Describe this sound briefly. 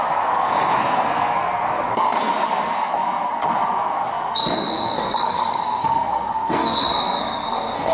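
Racquetball rally in an enclosed court: a long run of sharp hits as the ball cracks off racquets and walls, each echoing off the walls.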